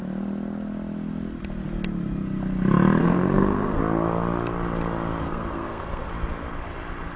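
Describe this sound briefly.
A motor vehicle engine idles.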